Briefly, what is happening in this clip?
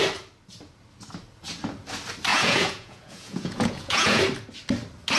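Nail gun shooting nails into a stair tread that has been glued down.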